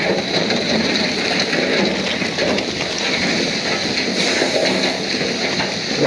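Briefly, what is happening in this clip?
Crawler bulldozer at work: a diesel engine running under a dense metallic clatter and grinding from its steel tracks.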